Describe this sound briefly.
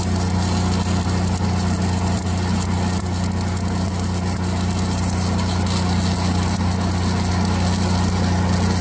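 Stick welding with a 1/8-inch ESAB 7018 electrode at about 124 amps.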